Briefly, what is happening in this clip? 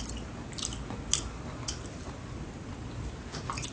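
Close-miked mouth chewing soft kakanin coated in grated coconut.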